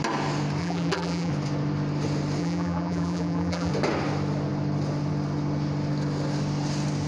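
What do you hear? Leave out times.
Continuous namkeen frying machine running.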